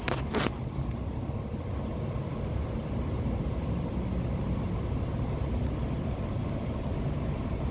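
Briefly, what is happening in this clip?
Steady low drone of a pickup truck's engine and road noise heard inside the cab while cruising at about 60 mph, the engine turning near 2,000 rpm.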